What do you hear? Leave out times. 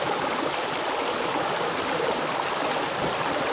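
Low, steady rush of a stream's running water, unbroken throughout.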